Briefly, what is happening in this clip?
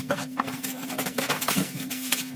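Corrugated cardboard being folded and handled, with irregular rustles, scrapes and light taps, over a steady low hum.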